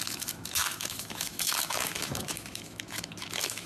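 Wrapper of a 2020 Topps Heritage baseball card pack being torn open and crinkled by hand, in irregular crackles and rips, the loudest about a second in, near two seconds and near the end.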